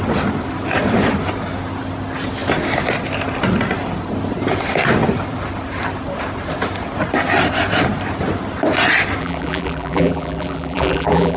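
A narrow knife trimming gristle and sinew off a beef porterhouse on a wooden cutting board: soft slicing and rubbing of meat, with scattered sharp knocks of knife and meat against the board, the loudest about four and a half seconds in and several close together near the end.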